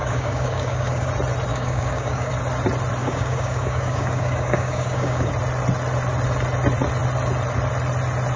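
Tomato masala sizzling and bubbling in a kadai over a steady low hum, with a few light clicks of the spoon against the pan as it is stirred.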